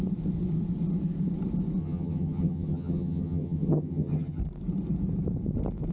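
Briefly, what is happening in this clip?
Wind buffeting the microphone of a camera on a moving bicycle, with a steady low drone and scattered knocks and rattles from the bike rolling over the path.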